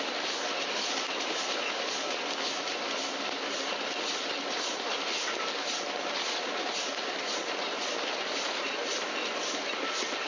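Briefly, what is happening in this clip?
Steam-hauled passenger train on the move, heard from an open carriage window: a steady rushing rumble of wheels on track.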